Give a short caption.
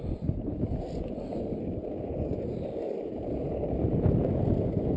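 Longboard wheels rolling fast over asphalt, a loud steady rumble.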